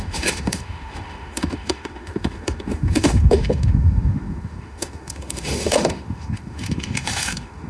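Fishing tackle being handled while a new hook is rigged: scattered small clicks and rattles, with one sharper click about five and a half seconds in. A low rumble on the microphone swells around the middle.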